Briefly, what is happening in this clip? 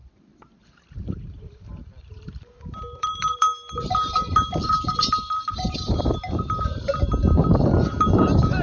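Cattle moving about with bells clinking and jangling, over a heavy low rumble.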